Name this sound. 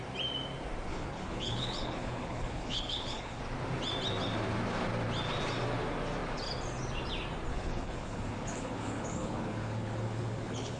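birds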